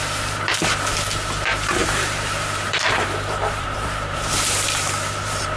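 Plastic release film on a diamond-painting canvas being pressed and smoothed by hand: three sharp crackles of the film about a second apart, then softer rustling as palms slide across the sheet near the end.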